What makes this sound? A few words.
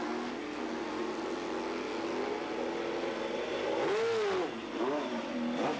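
motorcycle engine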